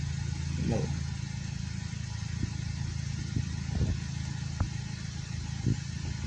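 Nissan Wingroad's HR15 engine idling steadily while it warms up, heard from inside the car, with a few faint clicks over it.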